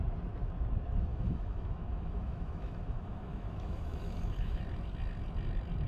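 Wind rumbling on the microphone of a moving bicycle, a steady low rush with no clear events.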